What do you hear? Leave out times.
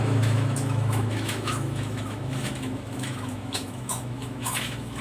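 Potato chips crunching as they are chewed close to the microphone, in short, irregular crisp crackles, along with the rattle of chips being picked up by hand from a plastic tray.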